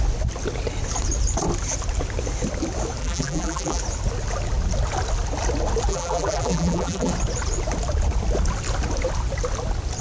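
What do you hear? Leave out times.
Small waves lapping against shoreline rocks.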